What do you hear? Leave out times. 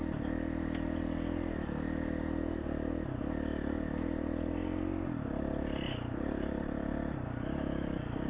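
Dual-sport motorcycle engine running under way.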